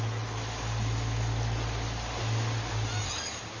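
Low steady rumble of a boat under way, with water and wind noise; the rumble drops away shortly before the end.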